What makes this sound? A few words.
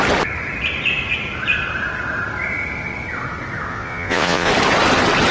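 stream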